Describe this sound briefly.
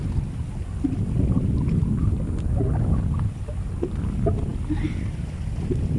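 Wind buffeting the microphone as a steady, uneven low rumble, with scattered light clicks and scuffs from walking over rock.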